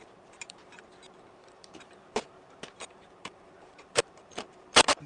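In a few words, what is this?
caster hardware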